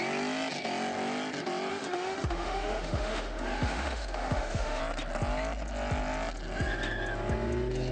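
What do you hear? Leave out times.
Car engines revving up and down over and over, with tires squealing as cars spin their wheels.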